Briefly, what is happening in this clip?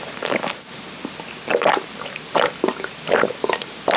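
Gulping swallows of a milky coffee drink from a glass.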